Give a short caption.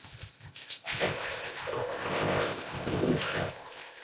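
Bubble wrap and plastic packaging crinkling and rustling as a cardboard box is unpacked by hand, with irregular crackles and a few sharper handling knocks.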